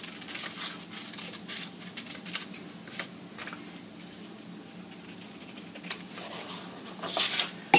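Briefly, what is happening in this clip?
Scissors snipping through thin paper.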